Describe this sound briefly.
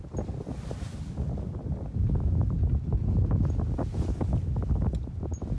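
Strong wind buffeting the microphone on the deck of a sailboat under way, a heavy fluctuating rumble.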